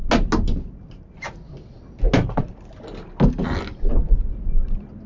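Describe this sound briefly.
A string of knocks and clatters from a fishing rod and descender rig being handled on a small boat, over a low rumble.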